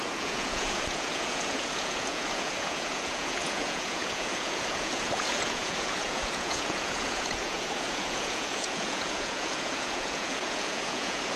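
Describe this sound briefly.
Shallow rocky mountain stream running over stones in riffles: a steady, even rush of water.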